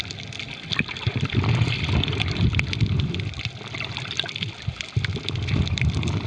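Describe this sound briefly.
Underwater recording: water gurgling and sloshing around the camera.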